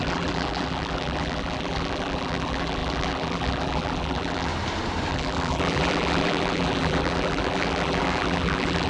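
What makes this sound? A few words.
river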